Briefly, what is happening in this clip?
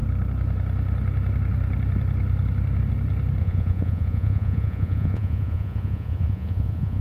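A motor engine running steadily at one speed, a low drone that does not rise or fall.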